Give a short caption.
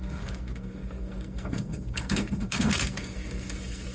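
Blue protective plastic film being peeled off a thin metal sheet: a continuous crackling hiss.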